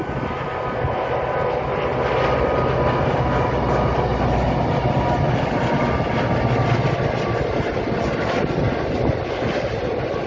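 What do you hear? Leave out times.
A freight train of cement tank wagons hauled by a diesel locomotive passing.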